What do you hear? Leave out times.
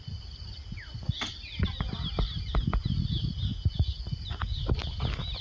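Outdoor nature ambience: birds chirping in rapid runs over a steady high insect drone, with a low wind rumble and scattered handling knocks.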